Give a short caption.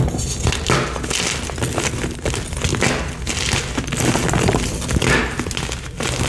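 Picsil gym chalk blocks crushed and crumbled between the hands: a continuous, irregular run of dry, crisp crunches and crackles as the blocks break into pieces and powder.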